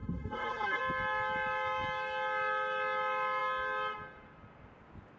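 Car horn sounding in one long steady blast of about three and a half seconds, two notes held together, starting just under half a second in.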